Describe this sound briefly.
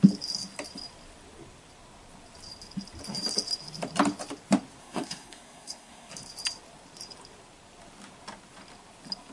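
Cats playing on a cat tower: scattered knocks and thumps.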